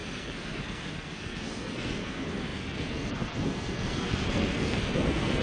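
Wind buffeting an outdoor microphone: a steady rushing noise that starts abruptly and slowly grows louder.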